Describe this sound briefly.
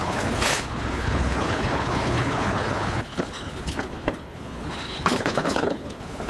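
Metal folding bistro tables being set up and carried, giving several sharp knocks and clatters over steady street traffic noise.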